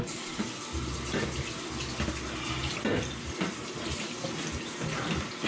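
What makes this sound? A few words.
water tap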